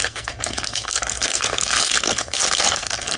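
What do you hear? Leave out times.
Plastic trading-card pack wrapper being torn open and crinkled by hand.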